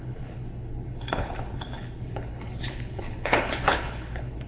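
Dishes and utensils clinking: a few light knocks, the loudest two coming close together past the middle, over a steady low room hum.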